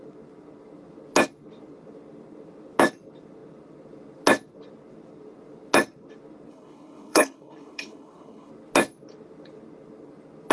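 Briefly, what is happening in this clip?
Hand hammer striking hot steel on an anvil, cutting the bar over a hot cut hardy.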